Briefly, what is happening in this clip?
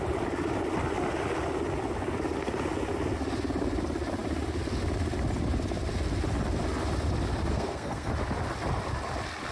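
UH-60M Black Hawk helicopter flying with an underslung load, its rotor beating steadily over the run of its twin turboshaft engines.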